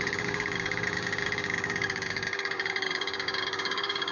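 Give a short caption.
A 49cc two-stroke bicycle engine kit, ported and polished, with an expansion-chamber muffler, running at idle.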